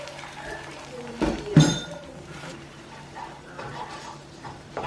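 Spatula stirring beaten eggs in a frying pan, knocking against the pan twice in quick succession about one and a half seconds in, and once more near the end.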